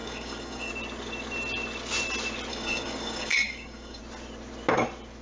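A sharp metallic clink about three seconds in, then a duller knock a second and a half later: kitchen utensils knocking against the metal pot the eggs are frying in. A faint steady hum sits underneath.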